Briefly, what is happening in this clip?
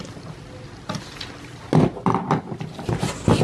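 Irregular clicks, taps and knocks of small hand tools and loose parts against the metal insides of a Mac mini being taken apart.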